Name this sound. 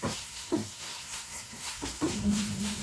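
stirring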